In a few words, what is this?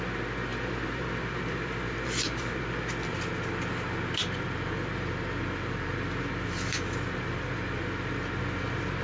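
click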